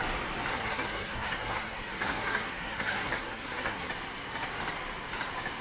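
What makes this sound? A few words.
level crossing bell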